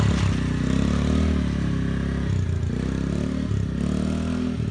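Yamaha Raptor 90 youth quad's 90cc four-stroke single-cylinder engine running as the quad rides away, its pitch dipping briefly several times and the sound slowly fading with distance.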